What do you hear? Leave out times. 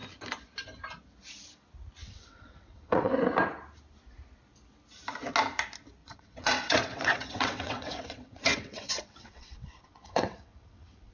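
Drinking glasses and ceramic mugs clinking and knocking as they are handled in a dishwasher's wire top rack, in irregular clusters of sharp clinks; a couple of the clinks ring on briefly like struck glass.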